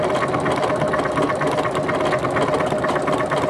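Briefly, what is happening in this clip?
Janome MC9000 computerized sewing machine stitching at a steady, fast pace through a decorative bobbin-work stitch, its needle mechanism running without a break.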